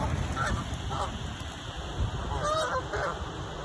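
Canada geese giving a few short honking calls, some in the first second and a cluster around three seconds in.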